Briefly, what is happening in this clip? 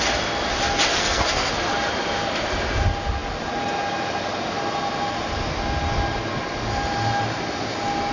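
Steady turbine whine and rushing noise from a parked Boeing 787-8 airliner at the gate.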